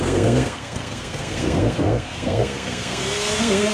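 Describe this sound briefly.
Off-road dirt bike engines revving up and down in repeated bursts as riders work their bikes up a steep rock section, with spectators' voices and shouts throughout.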